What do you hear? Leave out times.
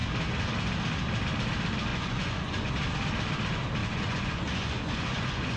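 Vekoma mine train coaster running along its track: a loud, steady rumble of the train's wheels and the moving ride.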